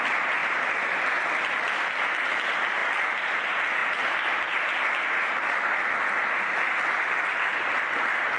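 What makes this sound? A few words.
applause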